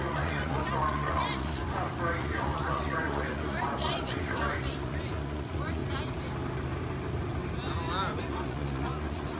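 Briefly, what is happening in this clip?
Steady low engine drone from vehicles idling on a stopped dirt track, under indistinct crowd chatter.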